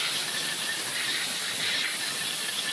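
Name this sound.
spray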